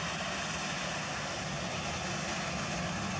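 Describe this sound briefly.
Boeing 737-800's CFM56-7B turbofan engines running at low taxi power as the airliner taxies.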